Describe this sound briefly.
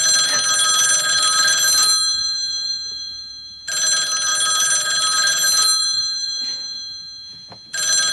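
Television static hissing steadily.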